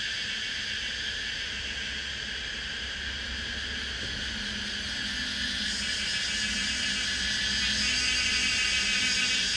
Taomi Ln., 桃米里 Puli Township - Cicadas cry
Cicadas cry, Goose calls, Traffic Sound
Zoom H2n MS+XY
Nantou County, Puli Township, 桃米巷52-12號, 16 May 2016, 16:08